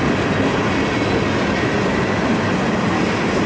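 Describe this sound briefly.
A freight train's cars, covered hoppers and tank cars, rolling past: a steady, unbroken noise of steel wheels running on the rails.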